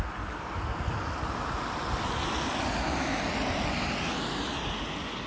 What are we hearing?
Sound effects > Vehicles
Car driving 7
car, hervanta, tampere